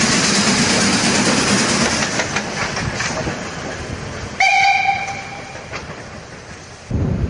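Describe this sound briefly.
Narrow-gauge steam locomotive of the Molli railway: a hiss swells and fades.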